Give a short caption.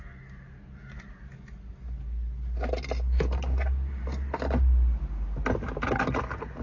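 Metal hand tools and parts clinking, jingling and rattling while a car's steering wheel is being refitted.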